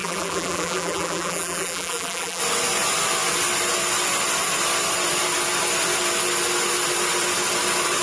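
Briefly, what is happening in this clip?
Sawmill log band saw running and ripping through a beam of hard teak: a loud, steady machine noise with a constant hum under it.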